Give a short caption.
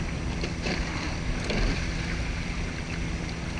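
Eight-oared rowing shell underway at a low stroke rate.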